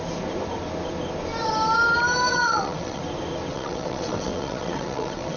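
A single high, drawn-out call lasting a little over a second, starting just under one and a half seconds in, holding its pitch and then falling away at the end. A steady low hum runs underneath.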